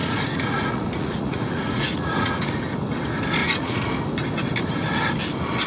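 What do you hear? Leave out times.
Ice-fishing rod and reel handling noise while a hooked fish is being played.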